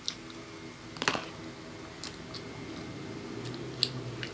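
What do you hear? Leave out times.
Close-miked eating of noodles.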